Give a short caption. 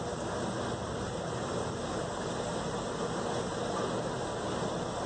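Aquarium equipment running: a steady mechanical hum with an even rushing hiss, as from air pumps and filters.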